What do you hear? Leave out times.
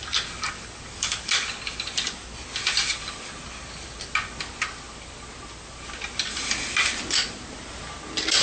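Handling of plastic toy train cars: scattered clicks and knocks as the cars are picked up, turned over and set down.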